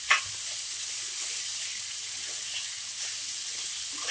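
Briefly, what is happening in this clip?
Stir-fried vegetable hakka noodles sizzling in a non-stick pan while being tossed with a spatula: a steady hiss with irregular short scrapes and taps of the spatula on the pan.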